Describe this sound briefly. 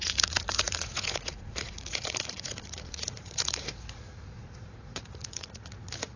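Clear plastic packaging sleeve crinkling and tearing as a paper booklet is worked out of it.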